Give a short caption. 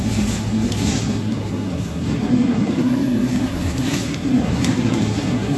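Alexander Dennis Enviro300 single-deck bus heard from inside the saloon while driving at speed: a steady diesel engine drone mixed with road noise.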